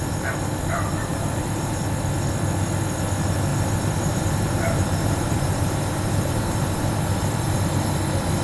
SBG, Cami de les Tres Creus / Bingrau - paseo nocturno
Un paseo cerca del parque infantil y la escuela municipal. Allí está aparcada una unidad móvil de medición medioambiental. El sonido continuo de sus motores destaca en la calma y los sonidos distantes de la noche.
16 July, 22:20